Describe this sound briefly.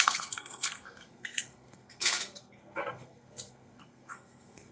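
Typing on a computer keyboard: irregular runs of key clicks.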